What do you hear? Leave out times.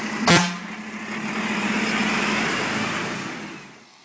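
MAN fire engine's diesel idling.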